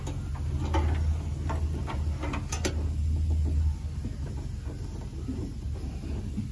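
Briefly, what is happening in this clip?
Hands handling and routing an old truck's wiring harness under the hood.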